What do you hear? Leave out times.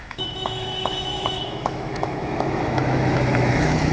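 A group of cross-country mountain bikes rushes past on pavement.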